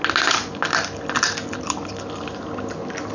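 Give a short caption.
Jack Russell terrier chewing and crunching a raw turkey neck.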